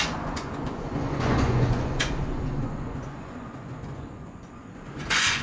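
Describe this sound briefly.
Thin aluminium panel strips being handled and laid in place.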